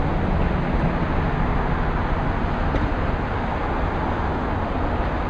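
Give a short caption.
Police cars in a slow procession driving past: a steady rumble of engines and tyres on the road, with wind on the microphone. No sirens are sounding.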